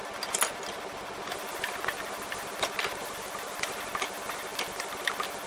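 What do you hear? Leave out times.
Chopped onion frying quietly in oil in a nonstick pan, a faint sizzle with irregular small pops and crackles.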